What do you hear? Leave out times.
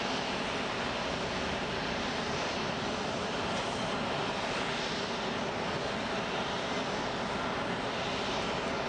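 Jet engines of a Boeing 737-500 running steadily during pushback: a continuous, even rush and whine with no breaks.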